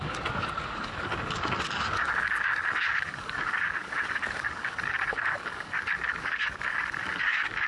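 Water splashing and slapping against a sailing kayak's hull as it pounds through choppy, wind-driven waves, with wind rushing over the microphone and spray striking the camera. The hiss grows stronger from about two seconds in.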